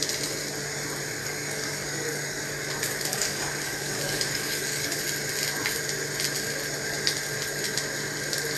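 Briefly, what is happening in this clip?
A pizza on a bread-and-egg base frying in a non-stick pan on the stove: a low, steady sizzle with scattered small crackles and ticks, over a steady low hum.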